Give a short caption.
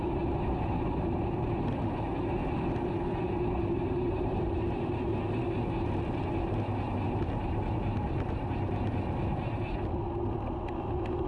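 Steady rush of wind and road noise on a bicycle-mounted camera while cycling along a busy multi-lane road, with car traffic running alongside.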